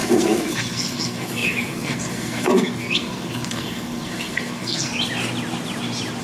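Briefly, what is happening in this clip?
A Bugg puppy and a Boston terrier playing together, with a few brief, faint dog sounds scattered through.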